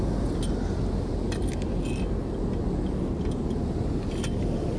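Steady low rumble aboard a small fishing boat, with scattered light clicks and clinks through it.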